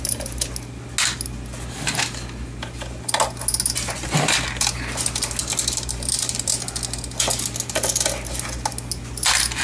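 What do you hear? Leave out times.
Screwdriver work on a car amplifier's metal case: scattered small clicks and metallic clinks as the screws of the top cover are turned out and handled.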